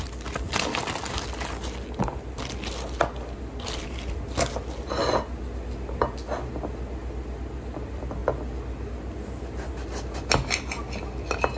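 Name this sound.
frying pan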